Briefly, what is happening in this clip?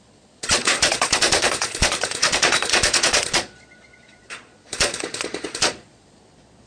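Cybergun Thompson M1A1 airsoft electric gun firing full-auto in rapid shots.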